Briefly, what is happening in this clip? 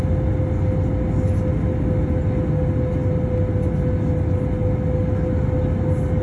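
Airbus A321 cabin noise from a window seat over the wing during descent on approach.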